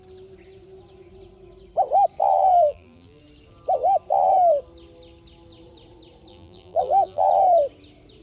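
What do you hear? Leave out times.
Spotted dove cooing.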